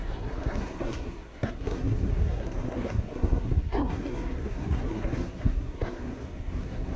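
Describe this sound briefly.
Wind buffeting the microphone of a camera riding on a mountain bike going down a dirt trail, with tyre noise on the dirt and scattered clicks and knocks from the bike over bumps.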